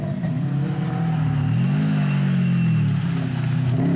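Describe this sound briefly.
Subaru WRX STI rally car's turbocharged flat-four engine running hard, its pitch climbing through each gear and dropping on lifts and shifts, over and over.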